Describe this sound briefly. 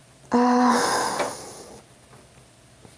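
A woman breathes out audibly.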